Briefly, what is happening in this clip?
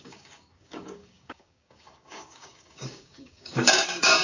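Irregular metallic clanks and clatters of a pipe wrench with a long extension bar being forced against the rusted fittings of an old air compressor pump.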